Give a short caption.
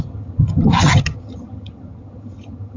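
Trading cards being handled: a couple of light clicks.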